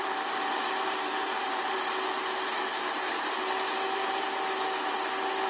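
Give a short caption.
Galotrax 300 tracked forestry mulcher running steadily as it grinds brush and branches, its engine and spinning mulcher rotor making a continuous whine with a hissing edge.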